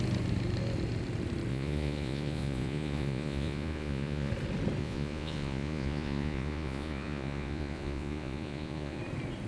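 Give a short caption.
Street traffic noise: motor vehicle engines running steadily with a low hum.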